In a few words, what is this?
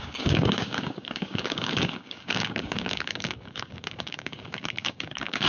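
plastic bag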